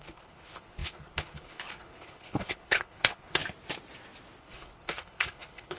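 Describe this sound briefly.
A deck of tarot cards being shuffled by hand.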